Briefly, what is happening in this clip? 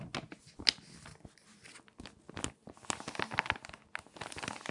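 Stiff, water-damaged magazine pages turned by hand, crackling and crinkling.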